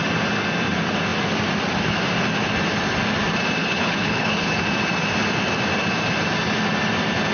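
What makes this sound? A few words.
fire engine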